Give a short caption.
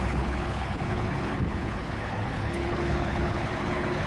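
City road traffic: car engines running and cars moving past, a steady traffic noise with no single sound standing out.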